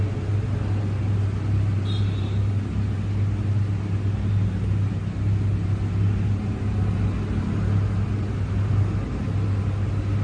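Steady low hum over a wash of noise, like a motor or electrical machine running, with a brief faint high squeak about one and a half seconds in.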